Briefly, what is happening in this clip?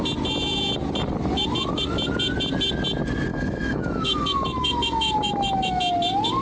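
Ambulance siren wailing.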